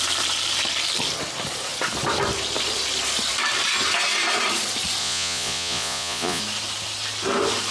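Top round roast searing in hot lard in a cast iron pan: steady sizzling and spitting of the fat, with a few short knocks.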